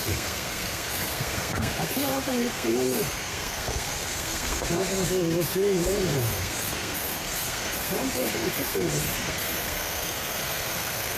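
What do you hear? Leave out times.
Steady outdoor background hiss.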